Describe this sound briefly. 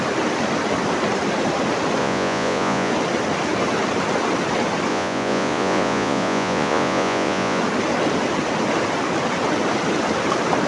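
Rocky mountain stream running in spate after heavy rain, a steady loud rush of white water pouring over and between boulders.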